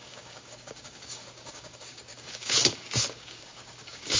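Pencil eraser rubbing pencil marks off paper in three short strokes, two close together about three seconds in and one near the end, with near silence between.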